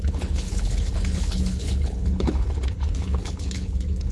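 Footsteps and scrambling over broken concrete and loose rubble: scattered scuffs and knocks, with one sharper knock about two and a half seconds in, over a steady low rumble.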